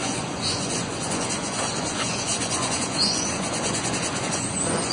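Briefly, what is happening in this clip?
Fingers rubbing metal polish onto a small brass end plate of a wooden spirit level, a faint soft rubbing.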